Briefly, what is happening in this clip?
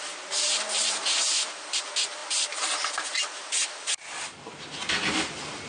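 Airbrush spraying a thin shimmer coat of paint: two longer hisses.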